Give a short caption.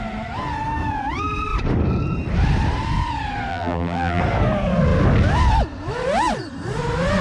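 The brushless motors and propellers of a 5-inch FPV racing quadcopter (T-Motor 2207 motors) whine in flight, the pitch rising and falling constantly with the throttle.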